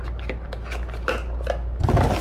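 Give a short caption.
Plastic packaging crinkling and rustling, with small clicks and knocks as nail-supply packets, boxes and bottles are handled and set down.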